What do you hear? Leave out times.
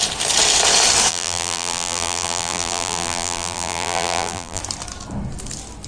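Banslochan (tabasheer) crystals poured from one plastic jar into another.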